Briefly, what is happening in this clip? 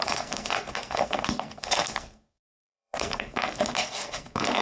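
A small paper book being handled.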